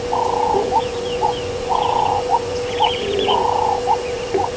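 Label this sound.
frog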